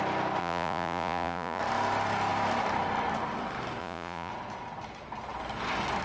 In the Park, Sound from the construction site
Zoom H2n MS+ XY